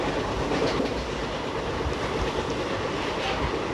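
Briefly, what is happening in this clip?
ICF passenger coach running at speed on the rails: a steady rumble of wheels on track with the clickety-clack of rail joints, and a few sharper knocks scattered through.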